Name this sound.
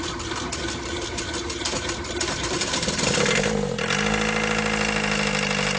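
diesel engine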